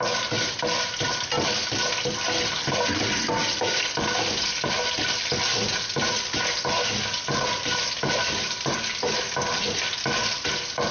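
Mustard seeds, urad dal and chana dal frying in oil in a non-stick pan, with a steady sizzle. A spatula stirs and scrapes through them in repeated quick strokes.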